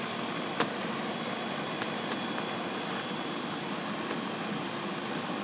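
Air-conditioning unit running: a steady, even rushing noise, with one sharp click about a second in.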